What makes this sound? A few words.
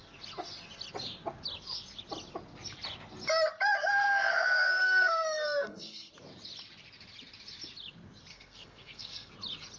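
rooster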